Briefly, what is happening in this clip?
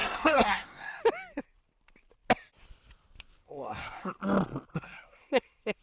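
A man coughing and clearing his throat in several bouts, mixed with laughter.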